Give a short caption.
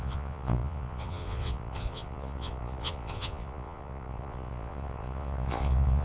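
A handful of short, sharp clicks and scrapes of small objects being handled, over a steady low hum.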